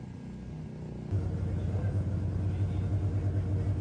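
Race car engines running on the track, with a steady low drone that gets much louder about a second in and stops abruptly near the end.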